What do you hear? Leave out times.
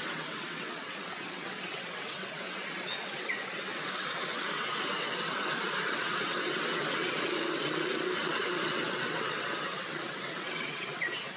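Outdoor background noise.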